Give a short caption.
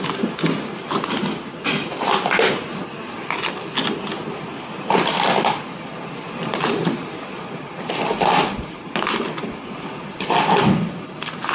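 Whole blue swimmer crabs being put one after another into a pot of broth: irregular knocks and clatters of shell against shell and against the pot, with small splashes.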